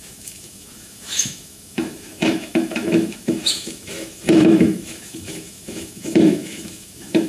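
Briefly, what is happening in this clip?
Scattered small clicks, scrapes and knocks of a screwdriver and gloved hands working on the plastic tail section of a 2001 Yamaha R1.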